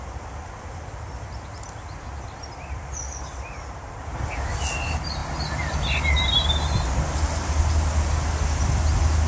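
Outdoor ambience: a steady low rumble that grows louder about halfway through, over a faint steady high hiss, with a few faint small-bird chirps scattered through the middle.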